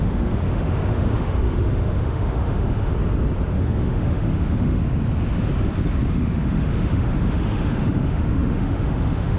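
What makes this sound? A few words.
motorcycle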